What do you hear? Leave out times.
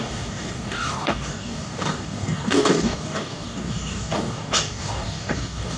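Scattered sharp clicks and short knocks, a few louder than the rest, with faint short calls in the background and a low steady hum underneath.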